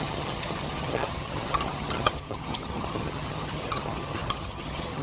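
Tree-climbing spurs stepping up a small trunk: scattered short metallic clinks and light knocks as the spikes are set into the bark, the loudest few about two seconds in.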